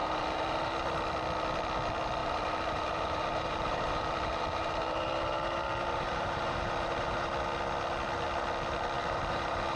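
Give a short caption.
Motorized bicycle's small engine running steadily at cruising speed, its pitch dipping and recovering slightly a few times.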